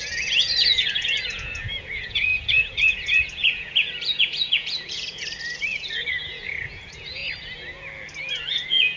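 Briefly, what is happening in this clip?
A dense chorus of small garden songbirds: many overlapping songs, trills and quick chirps without a break.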